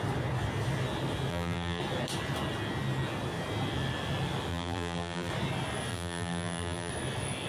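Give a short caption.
Electric hair clippers buzzing steadily as they cut a boy's short hair.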